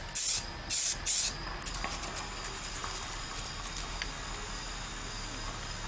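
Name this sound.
spray can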